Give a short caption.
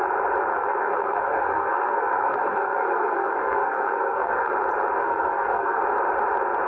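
Yaesu FTDX-1200 HF transceiver receiving on 14.270 MHz upper sideband: its speaker gives steady band-noise hiss, cut to the narrow voice range by the receive filter, with no signal on the frequency.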